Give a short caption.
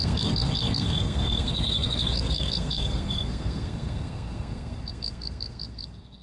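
Crickets chirping in short trains of rapid, evenly spaced pulses over a low steady background rumble.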